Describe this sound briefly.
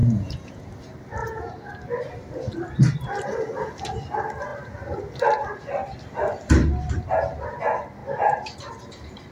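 Dogs barking in a shelter kennel.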